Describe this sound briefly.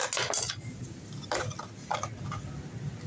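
Metal clinks and knocks of hand tools on a Kawasaki TD40 brush cutter engine.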